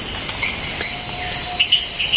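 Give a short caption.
Outdoor insect chorus.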